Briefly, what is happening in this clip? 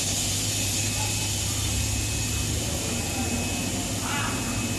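Aerosol contact cleaner spraying onto an electrical connector.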